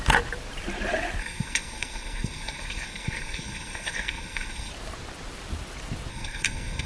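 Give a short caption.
Muffled underwater sound recorded through a GoPro's sealed underwater housing: a steady low rumble of moving water with a few sharp clicks and knocks.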